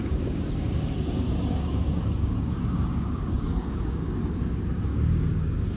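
Wind buffeting the microphone, a steady low rumble that flutters and swells slightly near the end.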